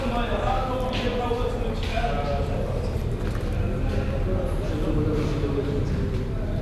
waiting for the Speed Ferry to Tarifa, cafe, stairs to the embarquement, lot of concrete around